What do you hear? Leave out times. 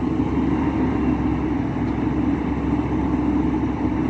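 Mack LEU garbage truck's diesel engine running.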